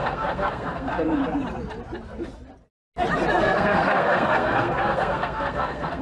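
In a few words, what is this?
crowd laughter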